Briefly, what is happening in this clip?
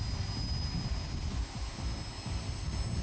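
Handley Page Victor K2's Rolls-Royce Conway jet engines running in a loud ground engine run: a deep roar under high whining tones that slowly rise in pitch.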